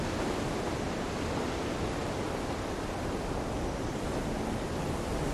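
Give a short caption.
Storm ambience: a steady, dense rush of rain, wind and surf.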